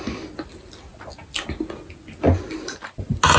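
Eating sounds: chewing, and plastic forks clicking and scraping against plates in short scattered ticks, with a louder clatter near the end.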